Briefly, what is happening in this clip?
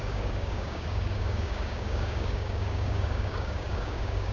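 Steady flow of shallow river water.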